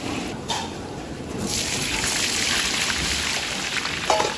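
Oil sizzling and bubbling in a wok as yong tau foo and eggplant pieces deep-fry. The sizzle becomes louder and hissier about two seconds in.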